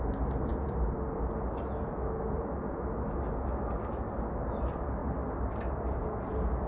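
Steady low background rumble, with scattered light ticks and a few brief, very high chip notes from small songbirds about two and a half to four and a half seconds in.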